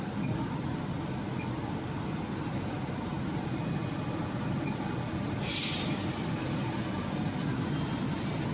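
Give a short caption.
Steady low hum of industrial machinery.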